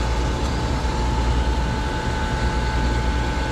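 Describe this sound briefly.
Water starting to rush through a cooling-tower water line as its valve is opened after a pipe repair.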